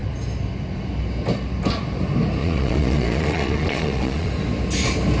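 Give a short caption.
GWR Class 802 bi-mode train passing slowly at close range over a level crossing.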